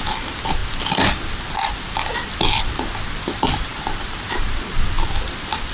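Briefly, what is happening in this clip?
Alaskan Malamute chewing a big turkey bone: faint, irregular crunches and cracks of teeth on bone, with a few sharper snaps scattered through.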